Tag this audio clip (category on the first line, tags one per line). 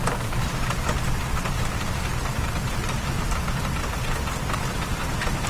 Sound effects > Other
raindrop
raindrops
raining